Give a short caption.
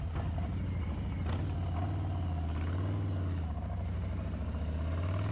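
Harley-Davidson Street Bob 114's Milwaukee-Eight 114 V-twin running through its exhaust while riding.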